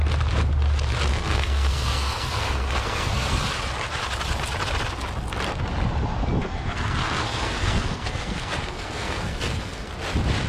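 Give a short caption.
Wind buffeting the microphone over the low, steady drone of a pickup truck on the move.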